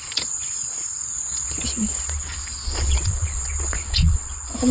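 Crickets chirring steadily in one even, high-pitched tone, over a low rumble. A few soft footsteps sound on cut grass, and a brief voice sound comes near the end.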